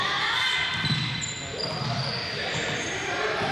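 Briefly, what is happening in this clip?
Indistinct voices echoing around a large sports hall, with repeated ball bounces and knocks on the hard floor.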